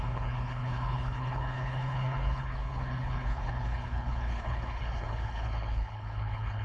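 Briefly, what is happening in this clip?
2008 Yamaha YZF-R1's inline-four engine running at steady cruising speed, heard from the bike itself with heavy wind rumble on the microphone.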